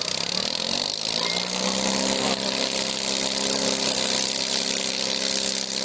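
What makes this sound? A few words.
garden tractor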